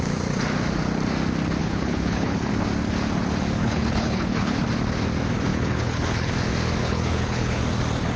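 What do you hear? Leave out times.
Racing kart's engine running hard, heard from on board: a steady drone whose pitch rises and falls a little with speed through the corners, over a constant rush of noise.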